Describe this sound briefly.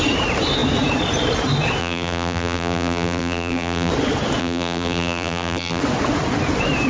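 Shallow rocky stream running steadily, a constant babble of water over stones. Small birds chirp in short calls throughout.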